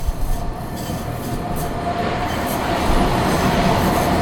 Sound effects > Vehicles
Tram screech 1
Tram screeching near Mariaplan, Gothenburg, recorded with a Zoom H5.
tram, streetcar, traffic, field-recording, street, city